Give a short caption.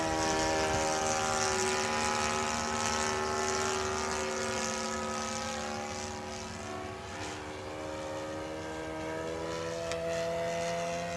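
Saito 100 single-cylinder four-stroke glow engine on a model aerobatic plane running in flight, its pitch rising and falling as the plane manoeuvres and passes.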